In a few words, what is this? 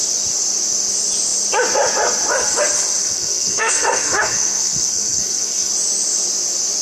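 dog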